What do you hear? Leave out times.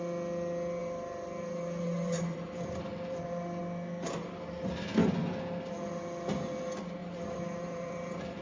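Aluminum chip hydraulic briquetting press running: a steady hum from its hydraulic power unit, broken by sharp metal clanks several times as the press works and briquettes move along the output chute.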